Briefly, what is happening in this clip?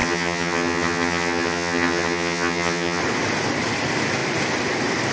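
Fast white water pouring steadily over and between rocks at the foot of a full reservoir's overflowing spillway.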